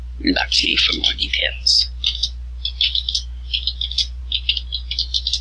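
Typing on a computer keyboard: quick runs of keystroke clicks with short pauses between the words.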